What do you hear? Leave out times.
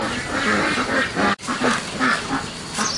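Farm poultry calling repeatedly in short calls.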